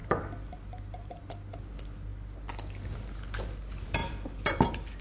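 Light clicks and taps as a raw egg is cracked on the rim of a small glass bowl and its shell is pulled apart, with small knocks of glass bowls being handled on the counter.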